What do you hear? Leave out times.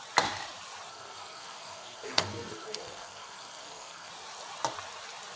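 Pot of chicken and green-chili soup boiling hard, a steady bubbling and sizzling, with about six sharp knocks scattered through.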